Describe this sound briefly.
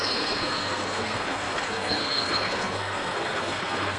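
River water running over stones, a steady rushing, with small birds giving short high chirps again and again.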